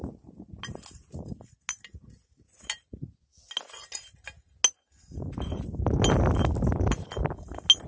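A metal hand tool scraping and digging through ash, charcoal and sand, with many sharp clinks as it strikes charred pieces and metal. About five and a half seconds in, the scraping gets louder and heavier.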